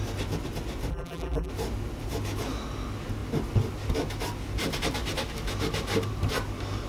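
A damp microfibre rag scrubbed back and forth over a rusted steel glove-box door, in quick repeated rubbing strokes that wear the fresh pinstripe paint down.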